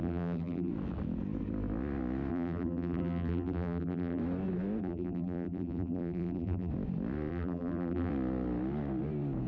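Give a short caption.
2019 Yamaha YZ250F single-cylinder four-stroke motocross engine, heard from on the bike, revving up and dropping back again and again as the throttle is opened and closed through the track's corners and jumps.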